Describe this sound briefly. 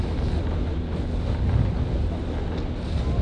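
Strong wind buffeting the microphone as a steady low rumble, over the steady drone of a motor launch's outboard engine running alongside the rowing crews.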